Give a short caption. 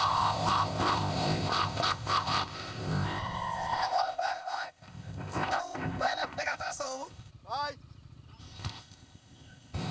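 Dirt bike engine revving in bursts while the bike is bogged down in deep mud.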